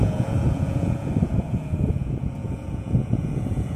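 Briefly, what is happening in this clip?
Mahindra Getaway pickup's engine revving as it is driven hard through loose sand, heard from outside, with heavy wind rumble and buffeting on the microphone.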